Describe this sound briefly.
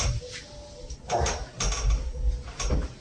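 Bare feet stepping and pressing on a person's back on a massage table: a series of short knocks, creaks and pops as weight shifts.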